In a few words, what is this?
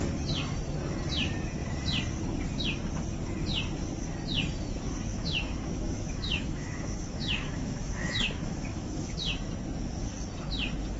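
bird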